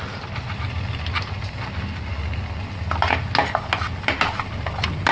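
Sprouted fenugreek seeds tipped into a kadai of frying tomato masala, with a faint sizzle. From about two and a half seconds in, a steel spoon scrapes the seeds out of the bowl and taps against the bowl and pan in a string of sharp clicks.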